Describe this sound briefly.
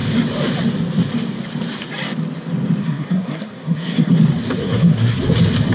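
Sailcloth of a spinnaker rustling and crackling as it is hauled down and gathered in by hand, with a low, uneven rumble of wind on the microphone.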